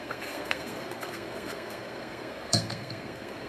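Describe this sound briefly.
A spoon and a metal ladle knocking against a steel cooking pot as a ghee tempering is stirred into dal.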